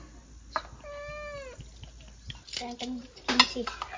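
Domestic cat meowing once, about a second in, a single drawn-out call that drops in pitch at the end. In the second half come a few sharp clicks and short bursts of voice.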